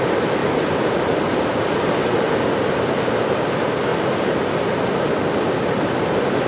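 Ocean surf breaking, heard as a steady, even rush of water.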